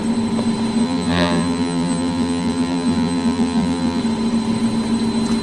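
Steady electrical hum of room tone, several constant tones with a low one strongest, with a brief faint hiss about one and a half seconds in.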